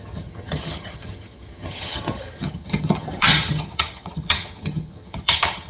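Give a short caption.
Scattered knocks and clacks from work on a kitchen base unit: its adjustable legs being turned and a spirit level set down and moved on its top. The knocks come singly with quiet gaps.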